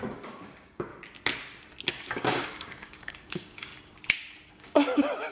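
Slime squelching and popping as it is squeezed out of its plastic tub: a run of sharp pops at irregular intervals.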